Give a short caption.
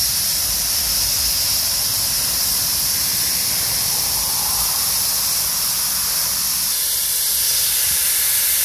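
Steady hiss of steam from NSWGR C38-class Pacific steam locomotive 3801, its cylinder drain cocks venting as it moves slowly, over a low rumble.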